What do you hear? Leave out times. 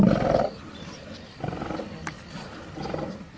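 Male lions fighting, snarling and roaring.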